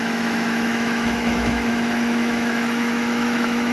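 Countertop electric blender running steadily, its motor humming at a constant pitch as it chops bread pieces into crumbs; the pitch steps up slightly near the end.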